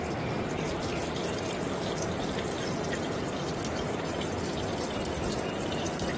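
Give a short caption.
Spring water seeping out of a moss-covered rock wall and falling as many small drips and trickles, a steady patter of water over a soft splashing hiss.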